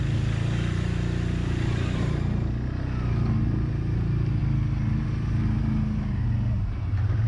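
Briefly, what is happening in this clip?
Quad (ATV) engine running steadily under way.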